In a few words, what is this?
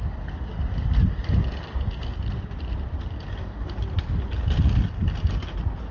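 wind noise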